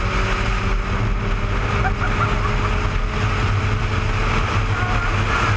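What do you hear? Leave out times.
Motorcycle cruising at highway speed, heard from a helmet-mounted camera: steady wind rush over the microphone with the engine running underneath.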